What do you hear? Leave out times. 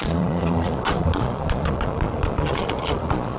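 Plastic cell-cover strip of a car battery being pressed back down over the cell openings: a series of irregular light clicks and knocks of plastic on plastic, over a low steady hum.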